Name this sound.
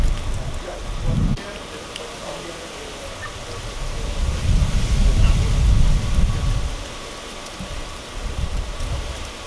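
street ambience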